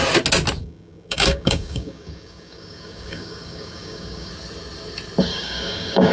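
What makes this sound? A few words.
cassette recorder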